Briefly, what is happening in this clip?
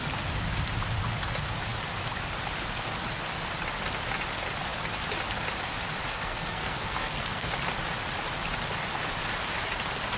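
Steady rain falling.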